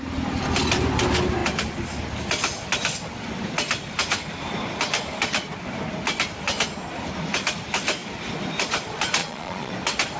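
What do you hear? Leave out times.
Trains passing close by, their wheels clacking rapidly and unevenly over rail joints.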